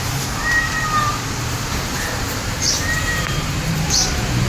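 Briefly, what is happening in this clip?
Calico kitten meowing.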